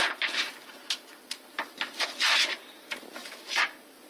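Cable leads and small plastic plug connectors being handled and pushed together on a wooden desktop: scattered light clicks and short rustles, with one sharper knock near the end.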